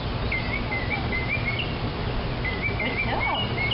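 A bird singing faintly: runs of short, quick chirping notes, over a steady low hum of outdoor background noise.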